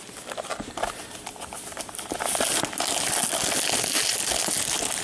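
Packaging being crumpled and crinkled in gloved hands, with some tearing. It starts as faint scattered crackles and turns into dense crinkling with sharp clicks about two seconds in.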